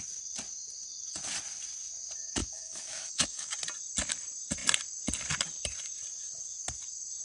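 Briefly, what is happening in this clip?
Steady, high-pitched insect chorus, with irregular sharp knocks and a few short spells of rustling scattered through it; the knocks are the loudest sounds.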